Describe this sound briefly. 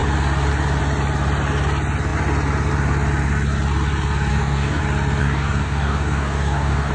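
Komatsu D20P bulldozer's diesel engine running steadily.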